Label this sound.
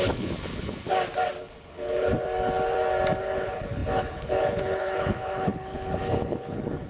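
steam whistle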